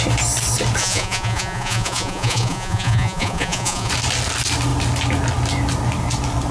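Pokémon booster-pack wrappers crinkling and ticking as they are flipped through one by one in the hands, over a steady low hum.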